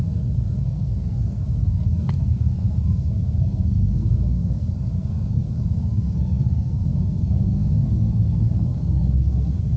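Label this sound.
background rumble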